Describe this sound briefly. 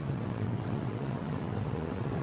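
Steady road traffic: cars and a pickup driving past on a multi-lane road, engines running and tyres on the pavement.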